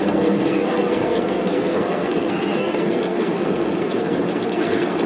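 Plastic oil filter housing cap on a 6.0L Powerstroke diesel being unscrewed by hand, its threads giving faint ticking and scraping over a steady outdoor background hum. A bird chirps briefly about two and a half seconds in and again near the end.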